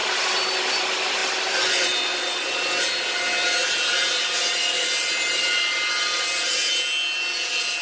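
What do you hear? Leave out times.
Evolution chop saw cutting through inch-and-a-half galvanized steel pipe: a steady grinding cut, with a whine from the spinning blade.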